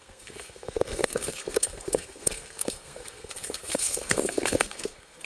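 Hurried footsteps on pavement, about two to three steps a second, loudest from about half a second in until near the end.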